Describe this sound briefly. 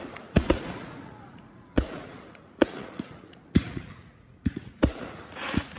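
Consumer aerial fireworks being set off.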